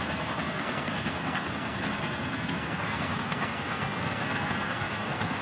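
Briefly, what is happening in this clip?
Freight train rolling past, a steady rumble and rattle of wheels and cars on the rails.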